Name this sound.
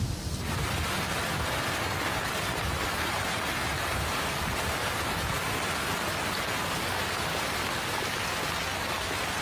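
rain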